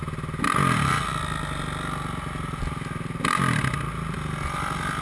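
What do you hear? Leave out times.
Kawasaki KX450F dirt bike's four-stroke single-cylinder engine idling steadily, with a few sharp knocks.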